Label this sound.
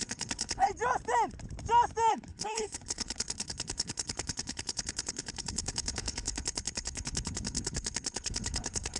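paintball marker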